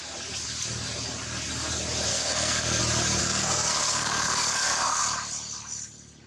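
A motor vehicle passing by: its engine hum and road noise grow steadily louder over about four seconds, peak, then fade away about six seconds in.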